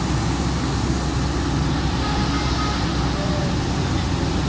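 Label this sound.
traffic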